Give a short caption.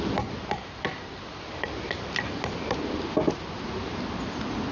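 Wooden baton striking the spine of a knife to split wood out of a sawn log for a wooden hobo stove: about a dozen sharp knocks in two quick runs, some with a short ring.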